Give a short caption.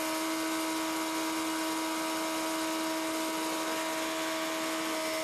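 TimberKing 2000 band sawmill cutting along a pine cant.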